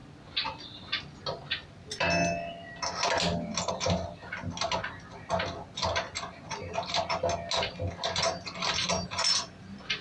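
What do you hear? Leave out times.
Irregular metallic clicks and clinks from a spark plug box spanner, turned by a screwdriver through its handle hole, as a generator's spark plug is unscrewed anticlockwise.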